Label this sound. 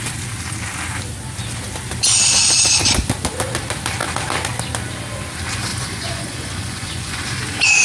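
lory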